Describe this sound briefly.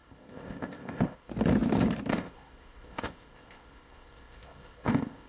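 Plastic-bodied multi-pin industrial connectors being handled: irregular clicks and clatters in several short clusters as they are picked up, knocked against one another and set back down on cardboard.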